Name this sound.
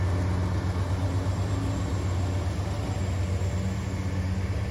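locomotive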